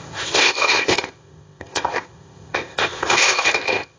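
Homemade air hockey goal-score sensor being tripped twice: its bent steel wire actuator rattles against the metal contact, with a short metallic ring, about half a second in and again near the end. Each trip closes the goal's score contact.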